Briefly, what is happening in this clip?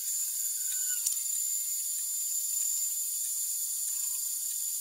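High-speed CNC spindle running as its small bit mills a copper-clad circuit board: a steady high-pitched whine over a hiss.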